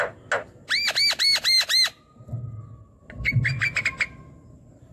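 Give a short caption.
Javan myna (jalak kebo) singing.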